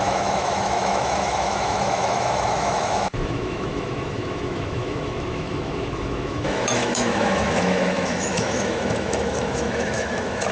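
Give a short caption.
An electric egg cooker steaming with a steady hiss and hum. After a cut, a run of light, irregular clicks and taps from kitchen utensils on a cutting board and a bowl.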